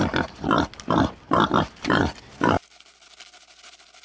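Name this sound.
animal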